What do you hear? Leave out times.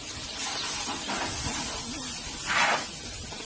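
Lions growling and snarling over a buffalo kill.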